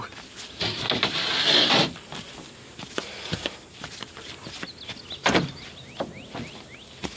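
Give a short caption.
Scattered knocks and clicks of framing lumber being handled and fitted.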